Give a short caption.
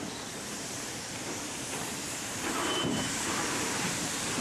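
Class 50 two-cylinder steam locomotive 50 622 working a train, its exhaust chuffing in a rapid, regular beat with steam hissing.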